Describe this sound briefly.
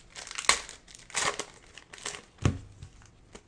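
Foil wrappers of Panini Contenders football card packs crinkling and tearing as gloved hands rip them open, in irregular bursts, with a few soft knocks as packs and cards are handled.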